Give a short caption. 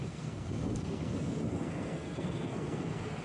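Wind buffeting the microphone steadily, over the low rumble of street traffic.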